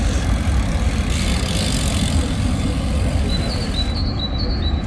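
Outdoor background: a steady low rumble, with a swell of hiss about one and a half seconds in and a few short high chirps near the end.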